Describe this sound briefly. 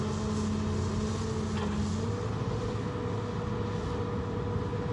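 John Deere 270C LC tracked excavator's diesel engine running steadily while its bucket crushes and splinters wood framing and sheet-metal roofing.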